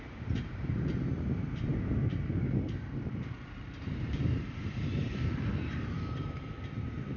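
Loud, uneven low outdoor rumble that swells and dips, with a few faint clicks through it.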